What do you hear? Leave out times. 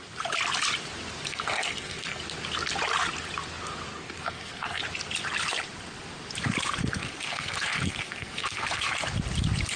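Raw chicken thighs being washed by hand in a shallow stream.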